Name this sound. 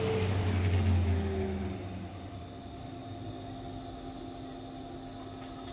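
blower fan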